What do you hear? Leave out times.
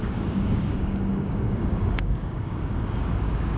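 A vending machine's delivery mechanism clicking and knocking as a paper cup drops into the pickup tray, over a steady machine hum.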